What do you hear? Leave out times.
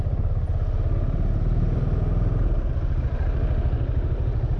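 KTM Duke 690's single-cylinder engine running steadily while the motorcycle is ridden.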